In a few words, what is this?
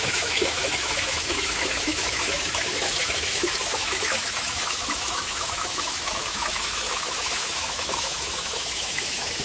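stream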